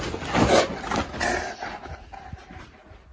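A Boerboel making a rough, drawn-out growling vocalization. It starts suddenly, is loudest in the first second and a half, and fades away over the next two seconds.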